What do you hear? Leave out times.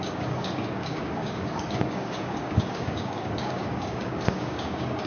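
Thin speed jump rope ticking against the floor in a quick, even rhythm as it is turned for fast speed skipping.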